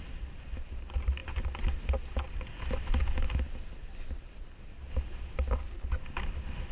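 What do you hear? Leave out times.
Skis scraping and hissing through chopped-up snow on a steep descent, in irregular strokes with each turn. Wind buffets the microphone as a steady low rumble underneath.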